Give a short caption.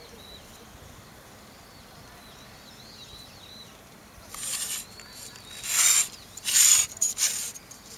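Fingers handling a telescopic iso fishing rod, sliding and pressing a line guide along the rod blank: short scattered scrapes and clicks.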